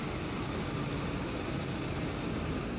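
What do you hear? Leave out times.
Heavy diesel dump-truck engines running and idling, a steady low drone whose engine speed shifts up and down several times.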